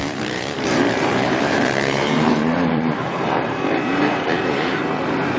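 Four-stroke 450cc motocross bike engines running on track, revs rising and falling as the riders accelerate and back off.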